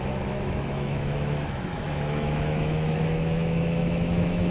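Bajaj Pulsar 150's single-cylinder engine under acceleration: the engine note changes about one and a half seconds in, then climbs steadily as the bike gains speed. Wind and road rush can be heard over the helmet-mounted microphone.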